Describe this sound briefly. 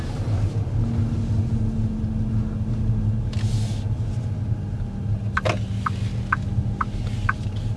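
Road and tyre noise heard inside the cabin of an XPeng G6 electric SUV moving slowly in traffic.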